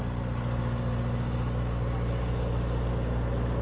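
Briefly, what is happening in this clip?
Soft-serve ice cream truck's motor running with a steady low drone.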